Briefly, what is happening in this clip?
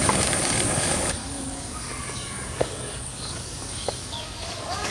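Outdoor rural background with birds chirping and calling, and a couple of sharp clicks.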